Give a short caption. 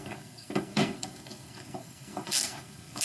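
Small metallic clicks and scrapes of a hand screwdriver threading in the mounting screws of a Trijicon RMR Type 2 optic on a Glock 19 Gen 5 MOS slide. They come scattered.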